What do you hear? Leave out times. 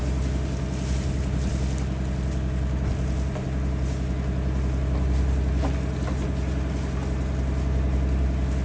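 A boat's engine running steadily.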